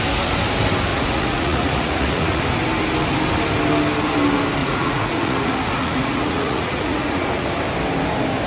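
Modified Isuzu MU-X 2.5 L four-cylinder turbo-diesel running hard on a chassis dynamometer, a loud steady roar mixed with roller and fan noise. It cuts off suddenly near the end.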